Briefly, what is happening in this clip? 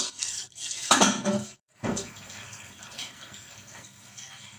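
A metal spoon clinks and taps against a steel saucepan and a jar.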